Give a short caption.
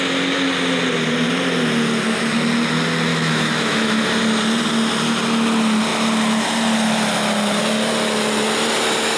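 Pro Stock pulling tractor's diesel engine running flat out at a steady pitch under load down the track.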